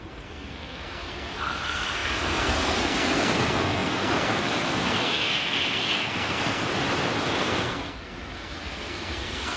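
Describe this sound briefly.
Hitachi Class 395 'Javelin' electric multiple unit trains moving past a station platform, in several edited stretches.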